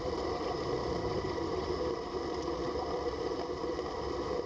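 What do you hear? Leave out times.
Dragflow submersible agitator dredge pump running underwater while it stirs up and sucks in seabed sediment: a steady mechanical hum and rushing noise with several fixed whining tones.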